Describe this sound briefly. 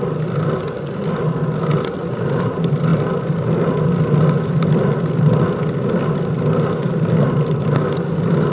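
Steady rumble and hiss of a road bike climbing slowly on a wet road: wind and tyre noise picked up by the rider's own camera.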